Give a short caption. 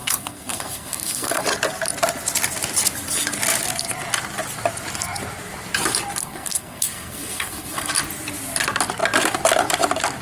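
Irregular sharp plastic clicks and clatter from a toy cash register being handled: its cash drawer worked open and shut and the plastic play coins inside knocking about.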